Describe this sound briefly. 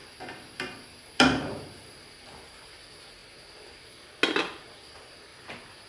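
Aluminium cooking pots clanking on a gas stove as chicken pieces are turned by hand.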